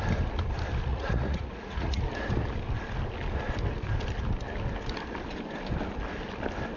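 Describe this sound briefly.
Wind buffeting the microphone of a camera on a bicycle being ridden at speed. Small clicks and rattles run throughout.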